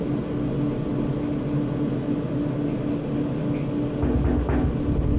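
Steady cooling-fan noise and a mains hum from a power amplifier. From about three and a half seconds in, uneven low buzzing thumps with sharp clicks come from the speaker as a finger touches the tip of the loose audio input plug, the usual quick check that the signal path through the tone control to the amplifier is live.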